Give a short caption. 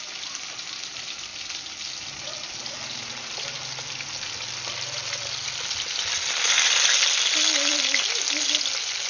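Floured tilapia frying in hot oil in a wok, a steady sizzle with crackles of spitting oil.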